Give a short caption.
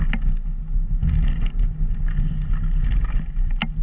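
Steady low wind rumble buffeting the microphone of a moving action camera, with scattered sharp knocks and rattles.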